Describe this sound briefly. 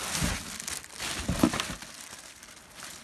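Cardboard box and plastic packaging being opened and handled by hand.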